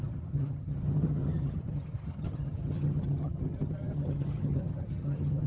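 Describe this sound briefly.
Wind buffeting the microphone: a loud, uneven low rumble that swells and dips, with faint voices underneath.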